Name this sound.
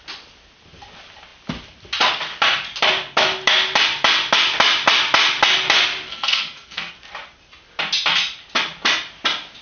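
hammer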